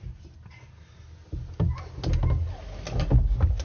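A person sliding down an enclosed plastic tube slide: a low rumble of body and shoes rubbing along the plastic, with repeated knocks, getting louder from about halfway.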